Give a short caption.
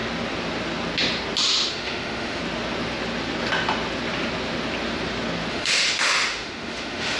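Hand tools knocking and clinking against the exhaust manifold of a Chrysler 440 V8 while its bolts are worked loose.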